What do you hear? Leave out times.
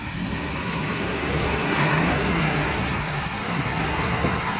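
A car passing on the road.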